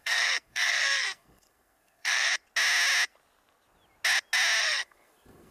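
Pheasant call (キジ笛) blown in pairs, a short harsh note then a longer one, repeated about every two seconds; it is sounded to lure green pheasants out of cover.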